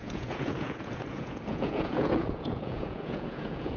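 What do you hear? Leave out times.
Fat bike's wide tyres rolling and crunching over snow.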